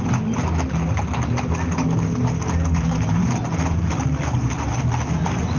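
Many horses' hooves clip-clopping on an asphalt street, a dense, rapid clatter of overlapping hoofbeats, over a steady low hum.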